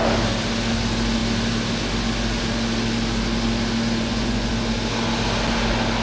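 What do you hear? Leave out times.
A steady, fan-like hum and hiss runs throughout.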